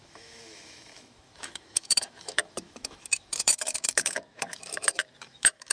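Adjustable wrench clicking and clinking against the fuel filter housing cap of a Cummins 5.9 diesel as it is fitted on and turned to tighten the cap. It starts with a soft rustle, then from under two seconds in comes an irregular run of sharp metallic clicks, densest a little past the middle.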